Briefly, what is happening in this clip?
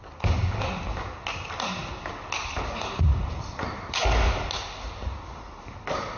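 Table tennis rally.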